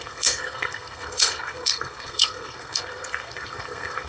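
Beans and sausage simmering in a little water in a frying pan, with sharp wet pops of bursting bubbles about every half second, over a faint steady hum.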